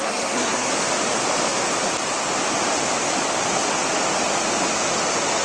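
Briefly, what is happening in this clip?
River in flood rushing through a washed-out road bridge, the water churning as white-water rapids over the broken asphalt and road bed. A loud, steady rush of water with no let-up.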